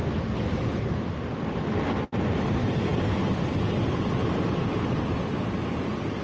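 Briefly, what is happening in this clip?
Rough Black Sea surf breaking and washing up the beach in a steady wash of noise, with wind rumbling on the microphone.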